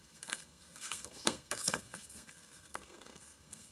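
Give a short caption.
Cardboard packaging of a smartphone box being handled.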